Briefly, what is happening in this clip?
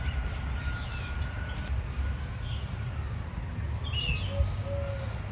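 Birds chirping in short, scattered calls.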